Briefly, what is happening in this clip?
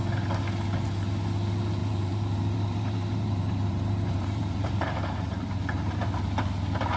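Dump truck's diesel engine running steadily as its bed tips, with rocks knocking and clattering as the load slides out.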